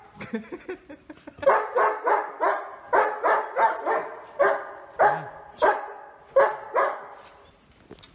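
A dog barking in a fast run of short barks, about three a second. The barks start about one and a half seconds in and stop about six and a half seconds in.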